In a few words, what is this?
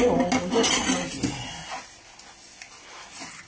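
dishes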